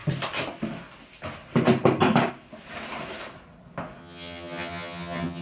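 Parcel packaging being handled and torn open by hand, a run of short scratchy rustles and scrapes, the loudest about one and a half seconds in.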